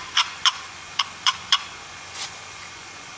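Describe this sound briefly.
Wooden turkey box call being stroked to make yelps.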